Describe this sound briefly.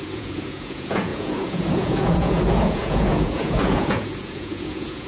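Scattered household knocks and bumps.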